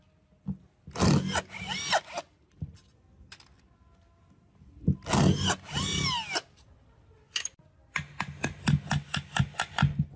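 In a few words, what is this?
hammer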